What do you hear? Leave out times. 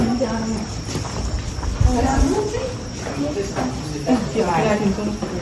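Insects trilling steadily at a high pitch, with scattered voices of people talking at some distance.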